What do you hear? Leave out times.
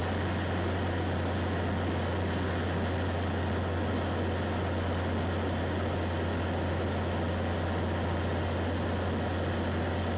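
Cessna 182's piston engine and propeller running steadily on the landing approach, a loud drone heard from inside the cockpit.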